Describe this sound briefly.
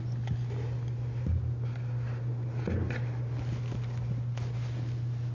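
A glass bowl is set down into the bottom half of a hollow globe, making a couple of light knocks.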